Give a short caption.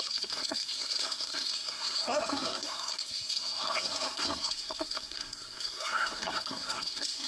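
Underwater sound picked up by a freediver's action camera: a steady hiss with a crackle of fine clicks. Muffled bursts of water noise come from the diver's movements against the camera.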